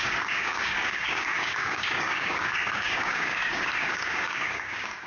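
Audience applauding: dense, steady hand-clapping from a small crowd, easing a little and then cutting off suddenly near the end.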